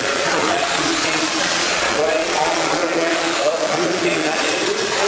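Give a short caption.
Several 1/10 scale two-wheel-drive electric RC buggies racing on an indoor dirt track. Their 17.5-turn brushless motors whine, rising and falling in pitch as they throttle up and slow through the corners, over a steady rush of tyres on dirt.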